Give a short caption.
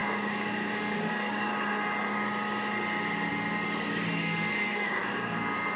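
Sanitaire SC887 commercial upright vacuum cleaner running steadily on carpet with a motor whine.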